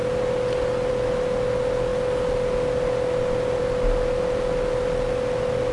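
A steady single-pitched tone, constant in pitch and level, over faint background hiss.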